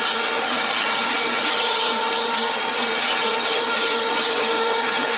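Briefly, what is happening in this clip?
PhlatPrinter MKII CNC router cutting foam sheet: the spindle motor runs with a steady whine as the bit cuts out RC plane parts.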